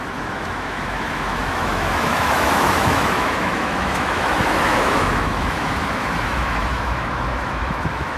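Road traffic: a car drives past, its tyre and engine noise swelling to a peak about two and a half seconds in and then fading back into steady traffic noise.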